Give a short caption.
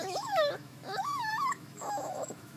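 Puppies whining and yelping during rough play: about six short cries in quick succession, each with its pitch bending up and down.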